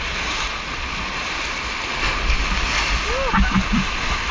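Rushing, churning whitewater of river rapids heard from a raft, with paddles splashing and an uneven low rumble on the microphone.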